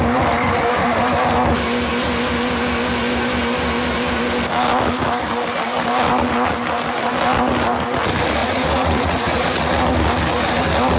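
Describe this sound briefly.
Ford Fiesta rally car spinning donuts at high revs, its tyres squealing and skidding.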